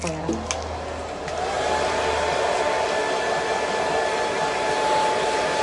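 Handheld hair dryer switching on about one and a half seconds in: its motor whine glides up and settles at a steady pitch over a steady rush of blown air.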